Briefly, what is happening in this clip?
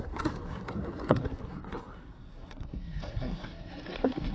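Scattered knocks, clicks and rustles of a fish, measuring board and rod being handled against a plastic kayak hull.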